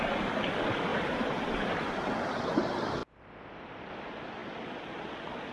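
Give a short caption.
Small stream running, a steady rush of flowing water.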